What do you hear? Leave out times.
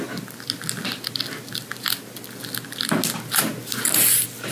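Toothpick point scratching and crunching into a styrofoam block as a shape is carved into it: a faint, irregular run of short scratchy crackles.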